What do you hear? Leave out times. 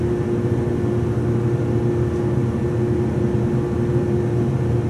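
A Montgomery hydraulic elevator car travelling up one floor with a steady hum.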